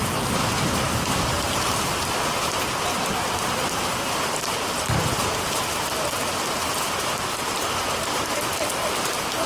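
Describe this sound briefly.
Heavy rain falling steadily, an even hiss.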